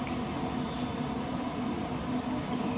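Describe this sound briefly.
Steady high insect drone.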